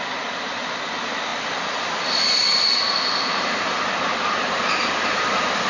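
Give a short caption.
DB Class 218 diesel locomotive and its passenger coaches rolling in and braking to a stop.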